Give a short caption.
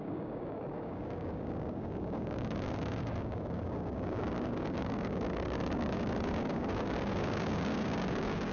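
Launch noise of an Atlas V rocket's RD-180 main engine and two solid rocket boosters during ascent.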